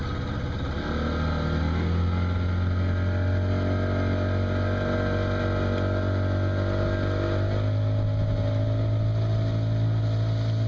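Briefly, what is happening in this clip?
Yamaha outboard motor running under way while towing an inflatable tube, with sea and wind hiss.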